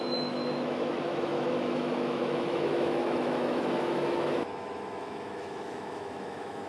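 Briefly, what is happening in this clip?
An LNER InterCity 225's Mk4 coaches roll past with a thin, high wheel squeal.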